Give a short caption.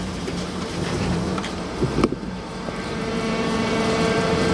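Railway workshop machinery running: a steady mechanical noise with a hum that comes in three spells, each stopping abruptly.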